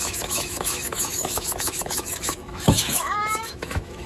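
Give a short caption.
A metal spoon stirring and scraping thick pancake batter against the sides of a plastic bowl: a run of short rubbing strokes.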